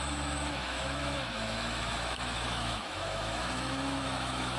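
Mitsubishi Fuso Canter diesel truck engine revving hard under load as the coal-laden truck tries again to climb a slippery mud slope. The engine pitch sags and climbs back several times, with a brief drop about three seconds in.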